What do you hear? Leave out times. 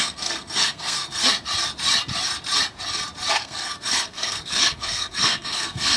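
TrailBlazer 24-inch takedown buck saw cutting through a 10-inch log by hand.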